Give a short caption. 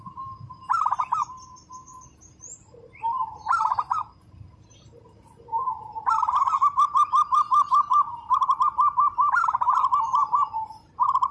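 Zebra dove (perkutut) singing: bursts of rapid, tightly packed staccato coos.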